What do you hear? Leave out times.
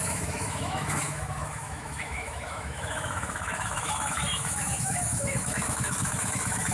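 Road traffic on a highway with people's voices.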